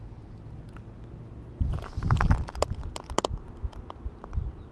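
Shells and pebbles crunching underfoot with clothing rustle and knocks as someone crouches on a shingle shore, loudest and busiest from about two to three and a half seconds in, with a run of sharp clicks.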